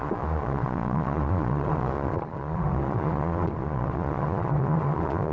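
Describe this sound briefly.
Steady low mechanical rumble with a faint high hum, as of a machine running.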